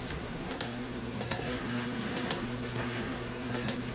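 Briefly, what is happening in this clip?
Computer mouse buttons clicking.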